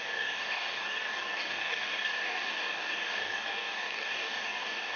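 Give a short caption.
WMW Heckert BS 40 pillar drill running, with a steady mechanical hum and a high, even whine.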